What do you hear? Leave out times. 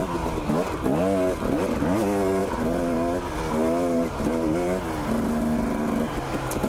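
Dirt bike engine under way on a trail.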